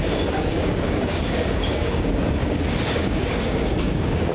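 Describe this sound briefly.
Freight cars of a mixed manifest train rolling past at close range: a loud, steady rumble of steel wheels on rail with repeated clicks and rattles as wheelsets cross rail joints.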